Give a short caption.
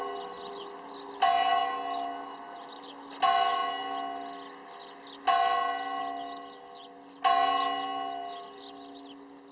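The church bell of Nossa Senhora da Nazaré tolling.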